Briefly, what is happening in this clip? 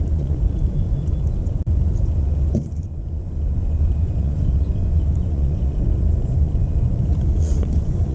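Steady low rumble of wind buffeting an action camera's microphone.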